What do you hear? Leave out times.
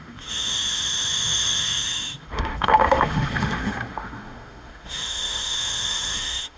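Scuba diver breathing through a regulator.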